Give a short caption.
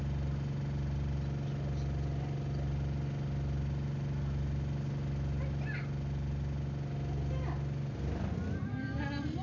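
Alexander Dennis Enviro200 bus's diesel engine idling while the bus stands still, heard inside the saloon.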